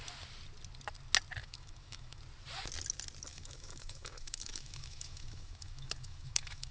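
Light metallic clicks and clinks as the metal crank handle of a brass hand coffee grinder is picked up off a stone block and handled, over a steady low rumble.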